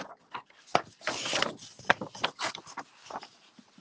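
A sheet of grid paper being handled and slid across a desk: a rustling rub a little over a second in, among several small clicks and knocks.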